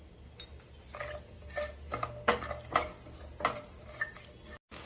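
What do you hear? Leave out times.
Silicone spatula stirring cashews in oil in a nonstick pan.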